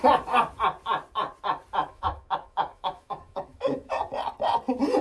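A person laughing in a long run of short, rapid, evenly spaced bursts, about four or five a second, breaking into a louder, held cry at the very end.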